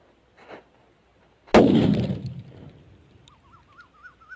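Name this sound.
firecracker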